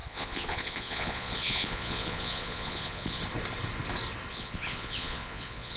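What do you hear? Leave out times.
Hoofbeats of a cremello Quarter Horse colt loping on arena dirt, an irregular run of soft knocks.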